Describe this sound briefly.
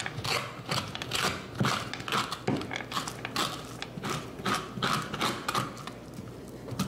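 Metal spoon scraping seeds and stringy pulp out of a halved spaghetti squash.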